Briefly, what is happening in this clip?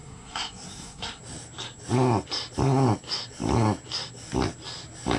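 A dog reverse sneezing.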